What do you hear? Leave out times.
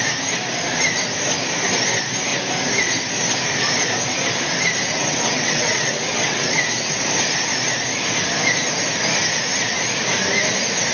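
Several wing-class slot cars racing flat out on a large multi-lane track, their small electric motors giving a loud high-pitched whine that swoops up and down again and again as the cars accelerate down the straights and brake into the turns.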